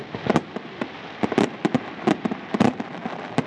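Aerial fireworks shells bursting in a rapid, irregular string of sharp bangs over a steady hiss, the bangs stopping near the end.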